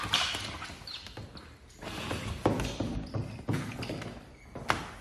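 Wet paint protection film being worked around a car headlight with a plastic squeegee and fingers: irregular swishes, crinkles and rubbing of the wet plastic film, with a few sharp clicks.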